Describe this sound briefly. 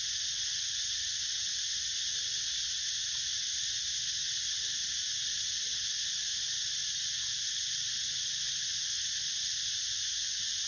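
Loud, steady, high-pitched chorus of insects droning without a break.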